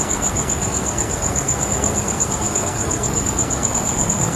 Night outdoor city with crickets Noche en exterior en la ciudad con grillos
Outdoor ambience with crickets by the night
ambiente, city, ciudad, crickets, exterior, grillos, Night, noche, outdoor